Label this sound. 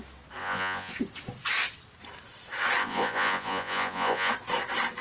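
hand plane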